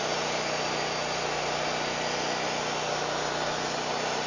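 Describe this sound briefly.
Wood-Mizer LT40 Wide band sawmill cutting along a pine log: the engine runs steadily under load beneath the loud hiss of the band blade in the wood.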